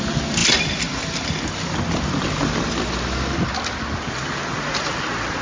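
Vehicle engines running with a low, steady rumble, with a sharp click about half a second in.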